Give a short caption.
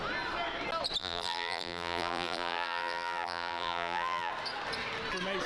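Live sound of an indoor basketball game: many voices of players and spectators calling out over one another, with a basketball bouncing on the hardwood court. It echoes through a large gym.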